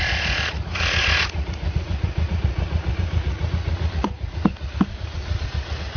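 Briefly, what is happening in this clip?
Portable electric tyre inflator running with a fast, steady rattle, pumping up a punctured motorcycle rear tyre after a repair.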